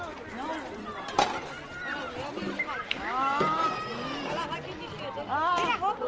banho de rio - povo kalunga
Brazil, August 2009